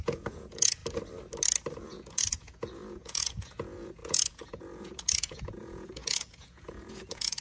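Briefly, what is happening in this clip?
Torque wrench ratchet clicking as it is worked back and forth, tightening an oil filter housing cap with a 22 mm socket.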